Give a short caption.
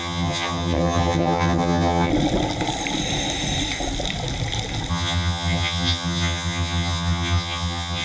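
A scuba diver breathing through a regulator, heard from inside an underwater camera housing.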